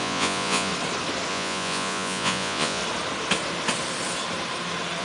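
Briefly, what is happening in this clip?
A Taroko Express tilting electric multiple unit pulls into the station. Its wheels clack sharply over rail joints and points.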